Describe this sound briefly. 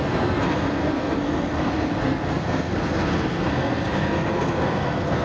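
Cars of a Norfolk Southern mixed freight train rolling past: a steady rumble of steel wheels on the rails.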